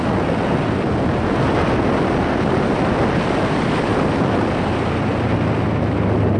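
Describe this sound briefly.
Off-road vehicle riding a dirt trail: a steady rush of engine and wind noise.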